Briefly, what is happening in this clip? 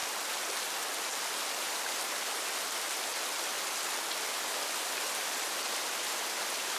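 Steady rain falling on pavement: an even, unbroken hiss of drops.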